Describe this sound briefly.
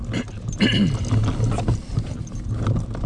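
Baby stroller rolling along a paved street.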